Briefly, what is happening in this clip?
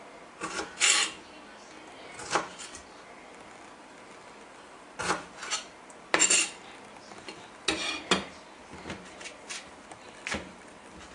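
Kitchen utensils and dishes being handled: a dozen or so irregular clinks and knocks with short scrapes.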